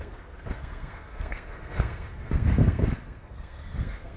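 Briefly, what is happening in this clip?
Railway wagons rolling over the tracks: a steady rumble broken by irregular heavy knocks and clanks from wheels and couplings, several times over.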